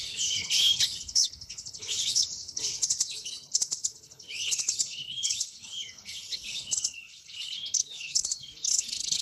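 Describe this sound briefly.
Blue nuthatch calling: short, sharp, high chirps in quick runs, repeated over and over.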